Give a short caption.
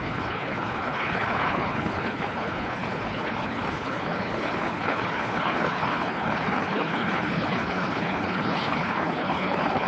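Boeing E-6B Mercury's four CFM F108 turbofan engines running steadily as the jet lines up on the runway for takeoff: a continuous jet rumble with a faint steady whine.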